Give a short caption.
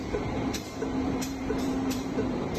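Steady industrial din of a colour coating line for steel coil running: a continuous rumble with a steady hum.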